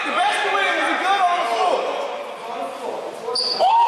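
Basketball game sounds in a gym: a ball bouncing on the hardwood amid many short, overlapping squeaks and indistinct calls from players on the court.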